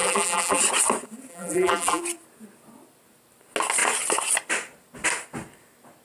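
A spoon clinking and scraping against a bowl while stirring a glue-and-water slime mixture. There is a quick run of clicks, then a pause, then another busy run of clicks about three and a half seconds in.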